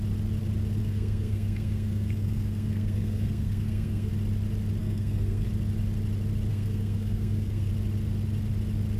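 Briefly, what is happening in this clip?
A steady low hum heard through water, with a few faint ticks scattered through it.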